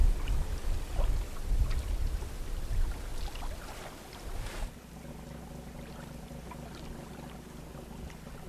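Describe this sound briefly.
Strong north wind gusting on the microphone, a deep uneven rumble with a few light knocks.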